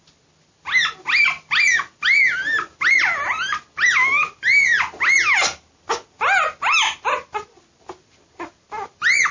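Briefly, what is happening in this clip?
Very young puppy squealing and whimpering in quick runs of short, high-pitched cries that rise and fall in pitch, with a few short breaks, as it protests at being held on its back and handled.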